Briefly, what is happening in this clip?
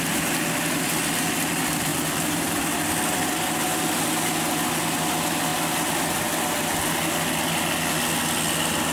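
Tractor diesel engine running steadily under load as it pulls cage wheels and a levelling board through a flooded rice paddy.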